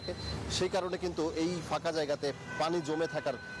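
A reporter speaking in Bengali over background road traffic noise, with a faint steady high tone briefly near the end.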